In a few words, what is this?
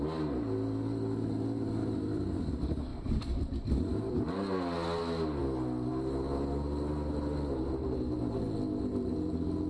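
motorcycle engine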